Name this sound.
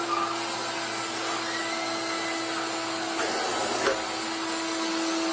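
shop vacuum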